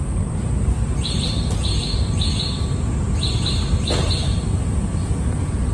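A bird chirping: five short high chirps, roughly half a second to a second apart, over a steady low rumble.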